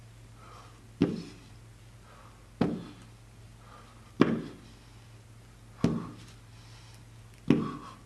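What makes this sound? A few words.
dumbbell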